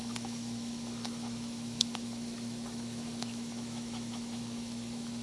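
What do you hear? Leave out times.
Maltese mother dog panting while whelping.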